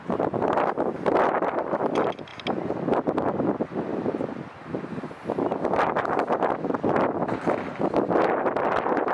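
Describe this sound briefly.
Wind buffeting the microphone in loud, irregular gusts.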